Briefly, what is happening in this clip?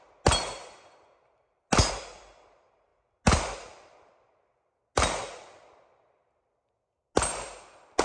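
Pistol shots fired one at a time, about thirteen in all: a single shot early on, a pause.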